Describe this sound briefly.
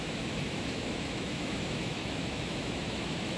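Waterfall in full monsoon flow and the flooded whitewater torrent below it, rushing steadily.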